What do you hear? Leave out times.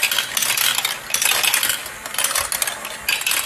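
Hollow plastic balls clicking and rattling as they roll along plastic marble-run tracks, spin around a funnel and are carried up clear spiral-screw elevator towers. The clatter is dense and irregular, made of many small overlapping clicks.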